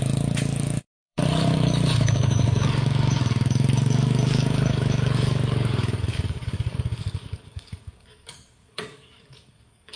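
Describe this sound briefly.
Homemade three-wheeled cargo cart's Honda Supra motorcycle engine, a four-stroke single, running under load, its revs rising and falling as it pulls along a rough track.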